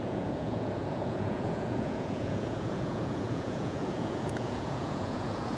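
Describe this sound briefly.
Creek water rushing steadily over rocks in a small riffle or fall.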